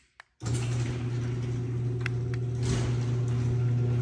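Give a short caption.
LiftMaster garage door openers running as the sectional doors open.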